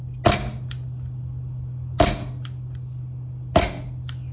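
VFC Glock 42 gas blowback airsoft pistol firing three single shots about a second and a half apart, with no BBs loaded. Each shot is a sharp crack of the gas charge and cycling slide, followed about half a second later by a faint click.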